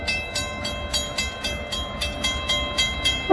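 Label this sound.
crossing bell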